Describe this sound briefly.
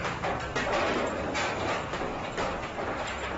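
Boxing gloves punching a hanging heavy bag: a fast, irregular run of loud thuds.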